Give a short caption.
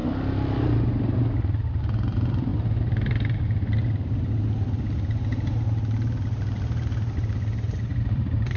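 Four-wheeler (ATV) engine running steadily while being ridden, a constant low hum.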